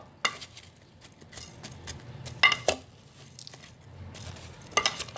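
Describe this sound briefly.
Wooden spoon stirring carrot pieces coated in granulated sugar in a metal pot, with several sharp knocks of the spoon against the pot's side between stretches of scraping.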